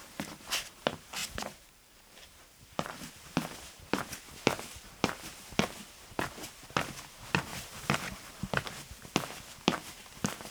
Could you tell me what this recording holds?
Sound effects > Human sounds and actions
Footsteps, Slow Walk to Run
The Sound of Footsteps on a Wood, Laminate Floor, going from a Slow Walk to a Light Run. Recorded with a ZOOM H6 and a Sennheiser MKE 600 Shotgun Microphone. Go Create!!!
footsteps, running